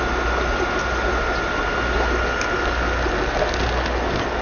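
Steady running noise of aquarium equipment: water bubbling and splashing from filters over a low pump hum, with a faint high steady whine that fades out about three seconds in.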